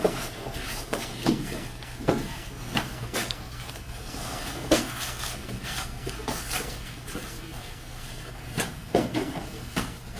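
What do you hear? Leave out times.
Irregular thuds and slaps of children's taekwondo sparring: padded kicks and punches landing and feet stamping on foam mats, about a dozen knocks at uneven intervals over a steady low hum.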